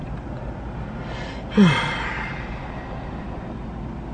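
A man's loud, exasperated sigh about two seconds in: a breathy exhale with a voiced tone that drops in pitch, then fades.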